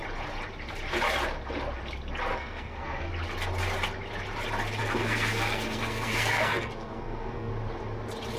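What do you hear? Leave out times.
Water sloshing, splashing and dripping as clothes are hand-washed in a plastic basin, over a steady background hum.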